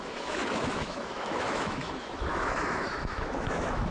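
Rushing water of a shallow creek riffle, with swelling surges of noise and a few soft knocks late on; it cuts off suddenly near the end.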